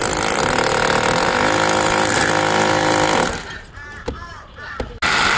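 Corded electric drill boring into a brick wall, running steadily, stopping about three and a half seconds in, then starting again near the end.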